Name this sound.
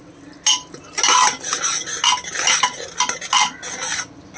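spoon stirring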